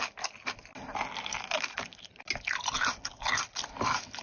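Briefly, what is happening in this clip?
A mouth eating ramyeon close to the microphone.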